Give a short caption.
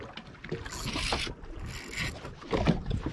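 Small boat at sea: a steady low rumble of wind and water on the microphone, broken by several short hissing splashes.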